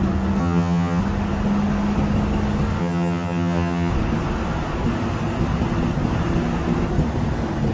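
Coach bus in motion, heard from inside the cabin: steady engine drone with an even hum under road and tyre noise, at a constant cruising speed.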